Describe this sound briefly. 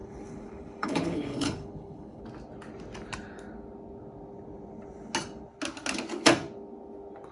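Akai GX-9 cassette deck being handled and operated: several groups of sharp mechanical clicks and clunks from its controls and tape transport.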